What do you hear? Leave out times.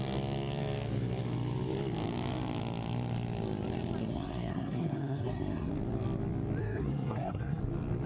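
Small pit bike engines running and revving as the bikes race, their pitch rising and falling with the throttle.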